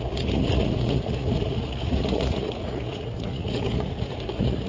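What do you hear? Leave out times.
Mountain bike riding a dirt trail: wind rushing over the action camera's microphone along with tyre and frame rattle on the rough ground.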